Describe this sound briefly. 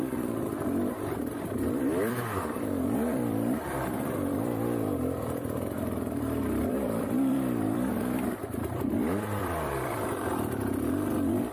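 Trail motorcycle's engine running while being ridden.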